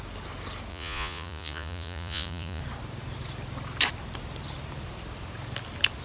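Eating sounds: close-up sucking, slurping and lip smacks on ice lollies, a handful of short wet clicks with one louder smack near the middle, over a steady low hum.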